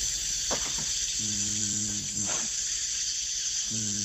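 A vocalist's diaphragm-pressure warm-up: a steady, faint hiss through the teeth, joined by a held hum for about a second midway and again near the end.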